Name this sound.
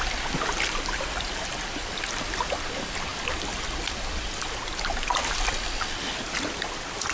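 fishing reel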